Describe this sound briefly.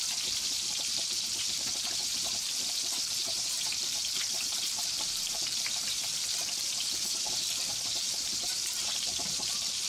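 Meatballs frying in hot oil in a pan: a steady sizzle with many small crackles of spattering fat.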